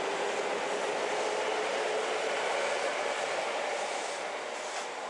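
Seibu 4000 series electric train running past at close range, a steady rumble of wheels on rails with a couple of sharper wheel clacks about four and five seconds in.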